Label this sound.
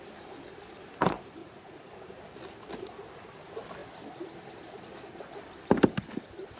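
handling noises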